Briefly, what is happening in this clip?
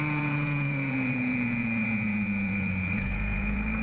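Engine of a YCF 125cc four-stroke single-cylinder pit bike heard from on board, running hard on track. Its pitch climbs under acceleration and sinks when the rider eases off into corners, with several sudden jumps in pitch at gear changes. A steady high whine sits over it.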